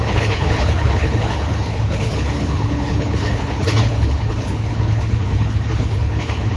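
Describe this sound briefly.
LHB passenger coach running along the track, heard from on board: a steady, loud rolling rumble of wheels on rail with a few scattered clacks.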